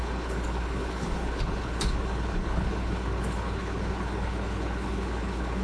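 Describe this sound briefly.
Steady low hum with a hiss of background noise.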